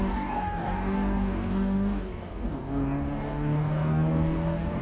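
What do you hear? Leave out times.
Seat 1430's four-cylinder engine heard from on board, revving up and dropping back again and again through gear changes. Over it.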